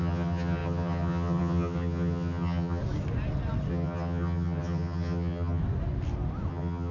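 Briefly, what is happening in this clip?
Many voices chattering over the steady running of motor scooter engines.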